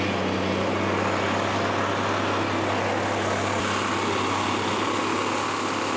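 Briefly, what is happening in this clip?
UNIMAT track tamping machine's diesel engine and hydraulics running steadily and loudly.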